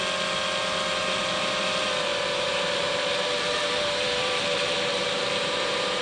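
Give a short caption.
FPV quadcopter's electric motors and propellers whining, several close tones that step slowly down in pitch while it cruises.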